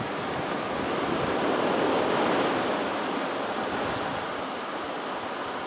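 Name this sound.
ocean surf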